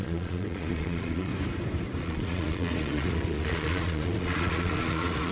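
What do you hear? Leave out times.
Freight train of tank cars rolling slowly around a curve and past.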